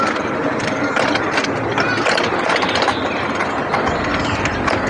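E-bike rolling along a paved path: steady tyre and wind noise, broken a handful of times by sharp knocks as the bike jolts over bumps and joints in the path.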